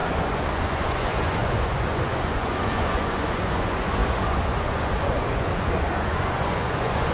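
Water rushing and splashing around a raft tube sliding down a water-slide flume: a steady, noisy rush with a low rumble underneath.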